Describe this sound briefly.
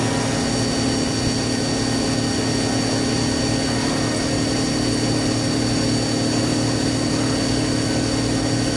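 1994 Mazak VTC-16A vertical machining center milling a part, its spindle and cutter running under coolant.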